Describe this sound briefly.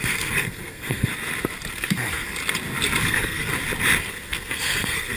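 A mountain bike pushed by hand over rocky ground: irregular clicks and knocks from the bike and the rider's steps, over a low rustling rumble.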